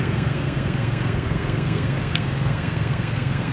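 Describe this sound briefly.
Steady low rumble of background noise with a few faint ticks.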